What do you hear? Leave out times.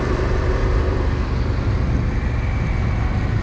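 Motorcycle engine running steadily while riding, heard from the bike's camera.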